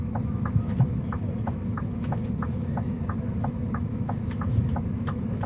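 A car's turn-signal indicator ticking evenly, about three ticks a second, inside the cabin, over a steady low rumble.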